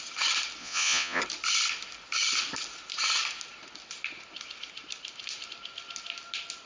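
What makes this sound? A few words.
footsteps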